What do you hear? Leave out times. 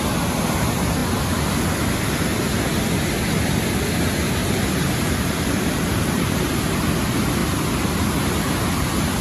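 Flood-swollen mountain creek rushing over rock ledges: a steady, loud roar of whitewater.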